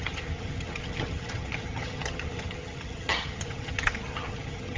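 Scrambled eggs sizzling in a Gotham Steel nonstick frying pan on an electric stove, with frequent small crackling pops, as they sit and brown on the underside. A faint steady hum runs underneath.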